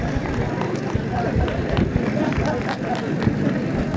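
A man's voice amplified through a microphone and PA system, speaking, with steady outdoor background noise underneath.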